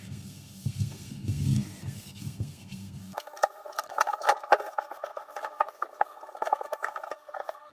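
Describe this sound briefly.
Fridge cleaning: a sponge rubbing and wiping a plastic drawer and glass shelves, with short squirts from a trigger spray bottle and knocks of handled parts.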